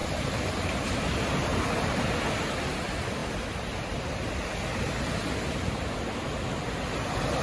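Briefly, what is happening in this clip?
Sea waves breaking on a beach: a steady wash of surf that swells and fades.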